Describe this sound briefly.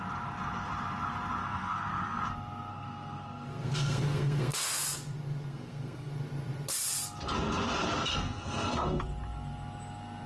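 Mini vertical machining centre changing tools, with short sharp air blasts and clunks from the tool change.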